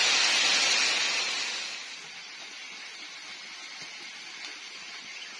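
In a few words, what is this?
rain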